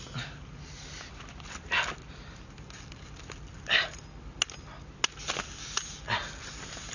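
Bananas being cut and pulled from a green bunch with a large knife: a series of short, uneven rustling swishes and a couple of sharp clicks.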